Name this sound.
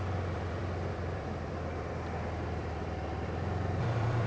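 UTV engine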